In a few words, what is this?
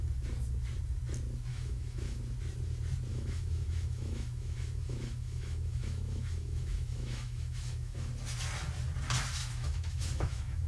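cat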